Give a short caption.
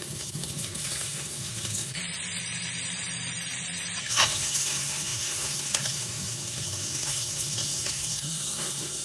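Semolina-coated pomfret sizzling as it shallow-fries in oil on a flat tawa, with a few sharp clicks of a spatula against the pan.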